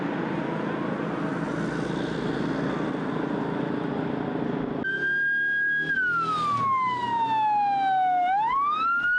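Emergency vehicle sirens wailing faintly over a haze of street noise. About four and a half seconds in, a much louder ambulance siren takes over: it holds a high note, slides slowly down, then sweeps quickly back up and holds.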